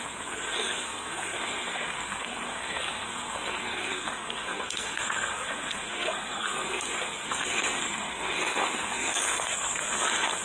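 Steady rush of a shallow river flowing over a rocky riffle, with scattered sharp clicks of stones and footsteps crunching on the gravel bank, first about halfway through and more often near the end.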